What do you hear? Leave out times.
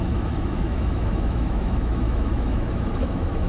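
Steady low rumble of a car driving along a road: engine and tyre noise, with no sudden changes.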